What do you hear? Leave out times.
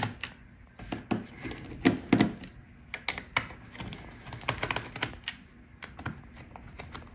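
Small screwdriver clicking and ticking against the bottom-case screws of a Dell Latitude 5320 laptop as they are loosened, with light taps of the tool and hands on the metal case. Faint, irregular clicks.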